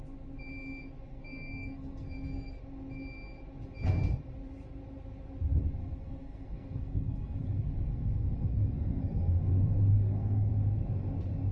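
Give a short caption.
HF 11 AC tram standing with a steady electrical hum.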